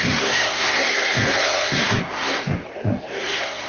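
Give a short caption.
WLToys K989 micro RC drift truck sliding across a smooth floor sheet: a steady rubbing hiss of the tyres scrubbing sideways, swelling and dipping as it drifts in and out of turns.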